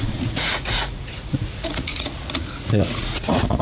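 Aerosol contact spray hissing from a can with a straw nozzle in short bursts onto an electrical connector: two brief squirts about half a second and a second in, and another near the end.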